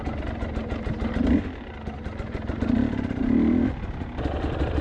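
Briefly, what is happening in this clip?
Enduro dirt bike engine worked at low speed over rough ground: it rises and falls repeatedly as the throttle is opened in short bursts. The bike and terrain add clatter and knocks.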